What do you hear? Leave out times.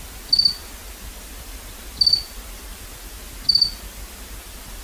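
A cricket chirping.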